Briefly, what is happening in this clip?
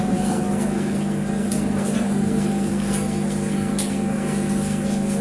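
Steady low electrical hum, a held tone with several overtones.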